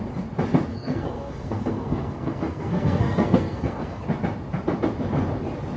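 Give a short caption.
Running noise of a JR commuter electric train at speed, heard from inside the passenger car: a steady rumble of wheels and running gear.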